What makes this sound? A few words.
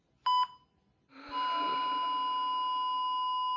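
heart monitor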